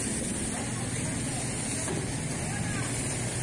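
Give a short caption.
Car-wash ambience.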